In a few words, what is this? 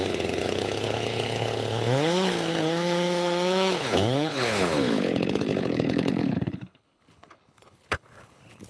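chainsaw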